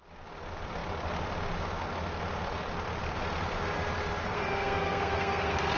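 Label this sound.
car interior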